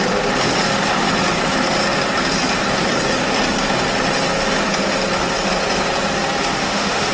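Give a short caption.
Centre lathe running steadily, its spinning chuck and gear train giving a constant mechanical hum with several steady whining tones, while the turning tool cuts a small metal workpiece.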